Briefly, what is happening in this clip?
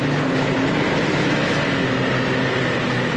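Snowmobile engine running at travelling speed, its pitch drifting slowly up and down with the throttle, over a steady rush of noise.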